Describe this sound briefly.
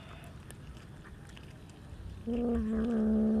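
A cat growling low and steady over its raw fish.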